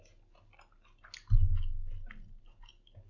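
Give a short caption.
Close-mic chewing of a crunchy Flaming Hot Cheetos-coated fried pickle, with many small crisp crunches and mouth clicks.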